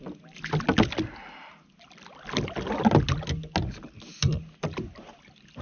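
Water splashing around a kayak as a fish shot with a bowfishing arrow is hauled up alongside on the line, with sharp knocks against the boat in irregular bursts, strongest about half a second in and around two and a half seconds in. The sound cuts off suddenly near the end.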